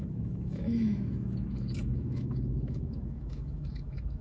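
A person chewing a sub sandwich, moist open-mouthed chewing with small smacking clicks, over a low steady hum.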